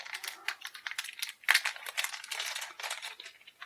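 Small clear plastic bag crinkling and crackling in the fingers as it is slit open with a hobby knife, in quick irregular crackles.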